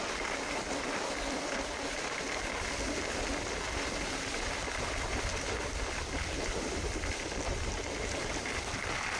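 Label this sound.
skis on snow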